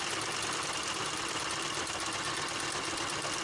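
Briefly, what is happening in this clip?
White electric domestic sewing machine stitching at speed.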